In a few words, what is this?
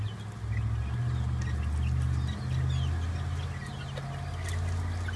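chicken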